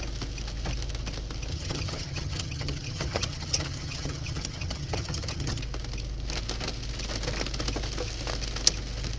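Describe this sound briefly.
Steady rain pattering, with a bird calling now and then in the background.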